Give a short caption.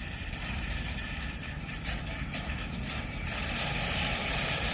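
Freight train of covered hopper cars rolling slowly past on the rails, shoved from behind by a steam locomotive. A low rumble grows louder as the cars come close.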